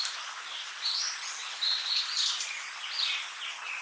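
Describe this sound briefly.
Blue-and-white flycatcher calling: two bouts of varied high chirps and short downward-sliding notes.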